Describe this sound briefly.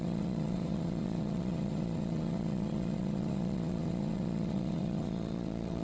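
Siemens Siwamat XS 1060 front-loading washing machine spinning: a steady motor hum and whine from the drum drive.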